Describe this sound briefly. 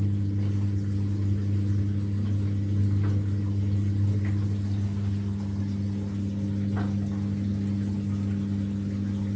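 Indesit Innex washing machine running.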